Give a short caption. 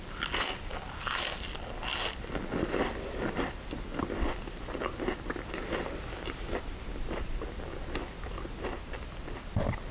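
Close-miked eating: crisp wafers and chocolate biscuits crunching in a run of sharp bites, with chewing between.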